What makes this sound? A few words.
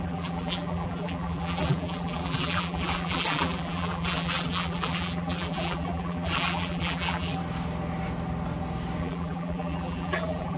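stovepipe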